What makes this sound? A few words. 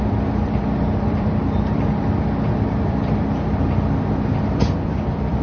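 bus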